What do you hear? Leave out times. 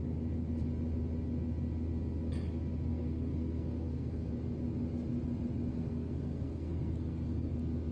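Cabin noise of a Boeing 737 airliner climbing after takeoff, heard inside the cabin: a steady low drone from its twin jet engines, with a few constant hum tones above it.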